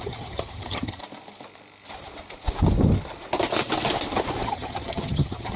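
Pigeons cooing low in a small room, with a burst of wing flapping about three seconds in.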